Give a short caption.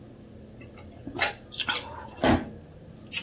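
A person drinking from a plastic cup.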